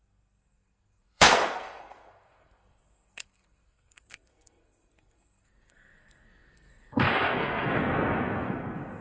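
A single .22 LR shot from a 3-inch Ruger LCRx revolver, a sharp crack that dies away within a second, followed by two faint clicks. Near the end comes a long, drawn-out blast that fades slowly over about two seconds: the same shot slowed down in a slow-motion replay.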